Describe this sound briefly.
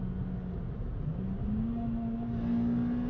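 Honda Civic Type R's 2.0-litre i-VTEC four-cylinder engine heard from inside the cabin, being driven hard.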